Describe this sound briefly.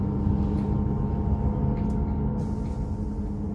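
Diesel multiple unit heard from inside the carriage: the engine and transmission run steadily.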